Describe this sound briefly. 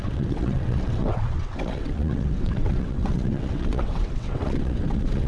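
Wind buffeting the microphone: a loud, steady rumble with a few faint ticks in it.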